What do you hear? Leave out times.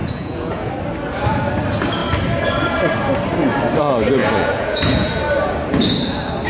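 Basketball game in a gym: the ball bouncing on the hardwood floor, short high squeaks from sneakers, and voices of players and spectators calling out, all echoing in the large hall.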